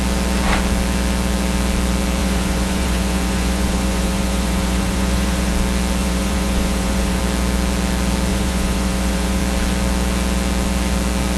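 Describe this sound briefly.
Steady electrical mains hum with a faint hiss underneath. Several fixed tones hold constant throughout.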